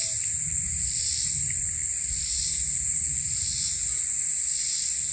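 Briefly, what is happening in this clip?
Insects calling steadily.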